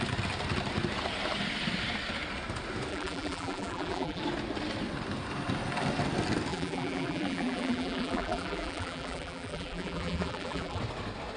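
Hornby model trains running on the track: a steady clattering rush thick with small clicks from the wheels, growing a little quieter toward the end.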